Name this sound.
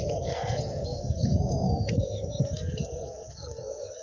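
birds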